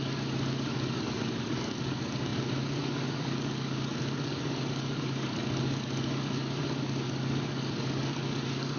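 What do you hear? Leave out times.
Radial aircraft engine on the back of a Volkswagen Beetle idling steadily, its propeller turning.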